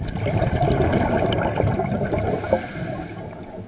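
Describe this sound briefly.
Scuba diver's regulator breathing heard underwater.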